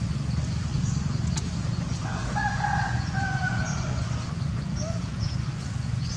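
A rooster crows once, a drawn-out call about two and a half seconds in, over a steady low rumble, with short high bird chirps.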